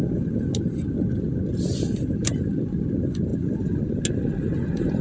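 Car interior noise while driving slowly: a steady low rumble of engine and tyres, with a few faint clicks.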